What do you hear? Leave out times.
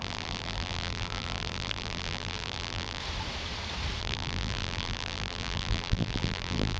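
Steady rain falling.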